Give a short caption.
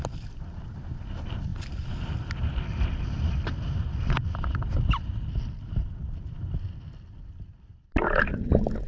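Boat on the water.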